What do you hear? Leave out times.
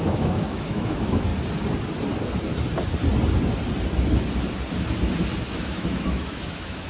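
Thunderstorm: heavy rain pouring steadily.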